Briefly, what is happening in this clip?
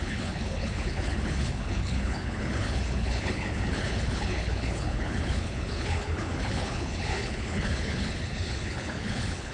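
Intermodal freight train's cars rolling steadily past: a continuous rumble of wheels on the rails with clickety-clack.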